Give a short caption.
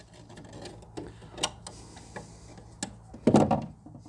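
Light clicks, taps and scrapes of wire and hand tools being worked inside a metal electrical sub panel, over a faint low steady hum.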